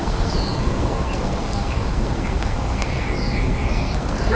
Soundscapes > Nature
TPE-011 Taiwan Park Birds & White Noise Background
A snapshot of sounds recorded in a park in Taiwan August 2025 with bird sounds, a dog barking irregularly, cars in background which sounds a little bit like "white noise".
Bird-sounds, Field-Recording